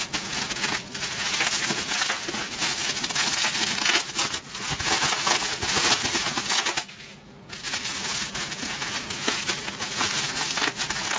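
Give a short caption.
Plastic packaging crinkling as a poly mailer bag and bubble wrap are handled and opened, in repeated bursts with short pauses.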